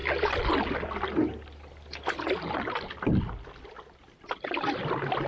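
Canoe paddle strokes in the water, several uneven swishes with small knocks, and one sharp thump about three seconds in.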